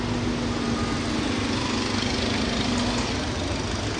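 Steady engine noise with a low hum that drops out about three seconds in, over a hiss of background noise.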